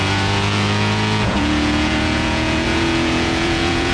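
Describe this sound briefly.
LS3 V8 engine of a Mazda Miata race car, heard from inside the cabin at full throttle on track. The revs climb and fall repeatedly as it accelerates, shifts and slows for corners.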